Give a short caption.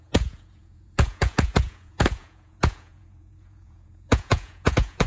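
A 100-count pack of flash firecrackers going off: sharp, loud bangs in quick irregular clusters.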